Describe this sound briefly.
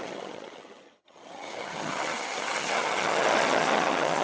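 Sea surf washing and breaking against rocks, with wind on the microphone.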